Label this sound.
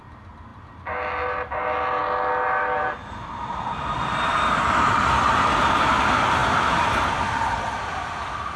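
light rail train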